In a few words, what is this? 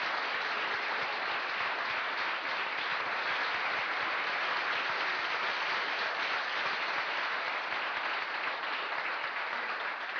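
applause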